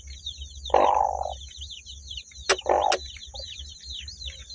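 Newly hatched chick peeping in a rapid run of short, falling cheeps. Two short rough sounds break in about one and three seconds in, with two sharp clicks between them.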